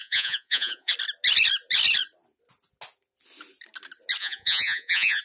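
Cockatiel calling close to the microphone: two runs of short, harsh, high chirps and squawks, with a quieter pause in the middle.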